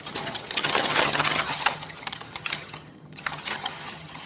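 Takeaway food packaging (paper bag and foil wrapper) crinkling and rustling, heaviest in the first couple of seconds and then thinning to a few scattered crackles.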